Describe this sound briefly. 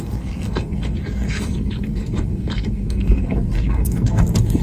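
Close chewing and biting of burgers: soft, irregular wet clicks and crunches over a low steady hum.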